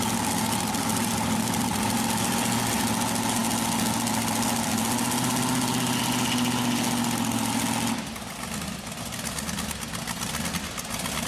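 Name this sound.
tractor engine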